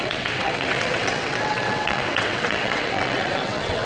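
Hall ambience in a busy gymnastics venue: indistinct voices murmuring, with scattered short sharp knocks all through.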